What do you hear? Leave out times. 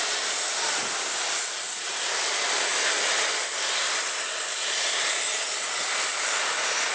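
Peppercorn A1 Pacific steam locomotive 60163 Tornado blowing off steam at its safety valves: a loud, steady, high hiss.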